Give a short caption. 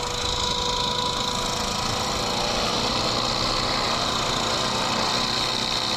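Small hovercraft's engine and air propeller running steadily as it glides slowly over snow, the engine note wavering up and down a little.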